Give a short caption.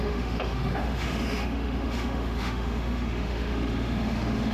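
Diesel engine of a Daewoo Solar 200W wheeled excavator running steadily under working load as it digs and swings soil.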